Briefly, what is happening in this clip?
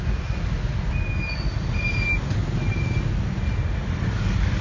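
Street traffic heard from inside a moving car: a steady low rumble of engine and road.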